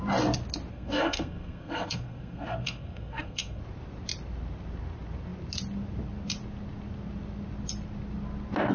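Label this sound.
magnetic balls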